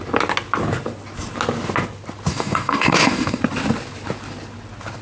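Paper flour bag handled and emptied into a stainless steel bowl: irregular crinkles, ticks and light knocks, the sharpest a little after two and a half seconds in, dying away about three and a half seconds in.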